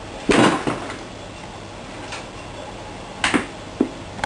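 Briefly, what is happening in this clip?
Cat pawing and pushing in among shopping bags on a wooden floor, making short knocks and crinkles.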